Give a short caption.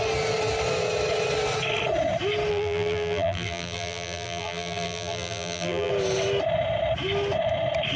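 Radio-controlled Kobelco SK200 model excavator's motors whining as it works its boom and drives its tracks up a muddy bank.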